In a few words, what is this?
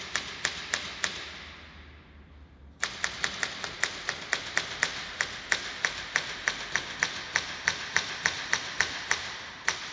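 clicking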